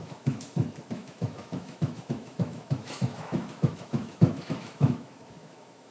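Bare feet hopping quickly on a hardwood floor: a run of soft thuds about four a second, stopping about five seconds in.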